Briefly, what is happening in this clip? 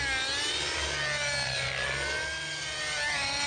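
Nitro RC helicopter (Velocity 50) running hard.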